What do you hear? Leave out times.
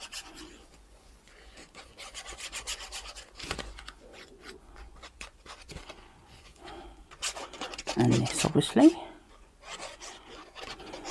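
The nozzle tip of a squeeze bottle of liquid glue scraping and rubbing across paper, with light paper rustling, as glue is run under torn paper pieces. It comes as soft, uneven scratches with short ticks.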